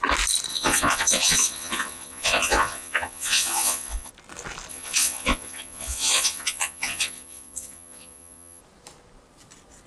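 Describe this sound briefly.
Mixed nuts in a plastic zip bag being crushed by beating them with a knife handle against a cutting board.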